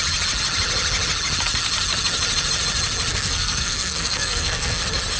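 Steady open-air hiss of wind and water with a low rumble underneath, and two faint ticks a little after a second in.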